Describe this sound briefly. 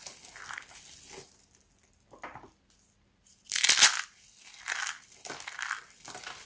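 Dry hard soap being shaved with a knife blade in scattered short scrapes and snaps.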